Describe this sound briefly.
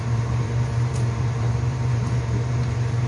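Steady electrical motor hum from an appliance running in the room, unchanging throughout. A few light clicks come through it as shrimp are peeled by hand.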